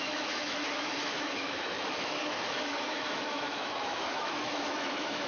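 Freight train's autorack cars rolling past, a steady loud rush of steel wheels on rail with a faint steady tone running through it.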